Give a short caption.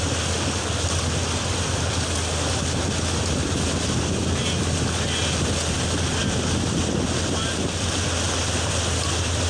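Steady wind noise buffeting the microphone, with a low rumble and rushing water from a boat under way.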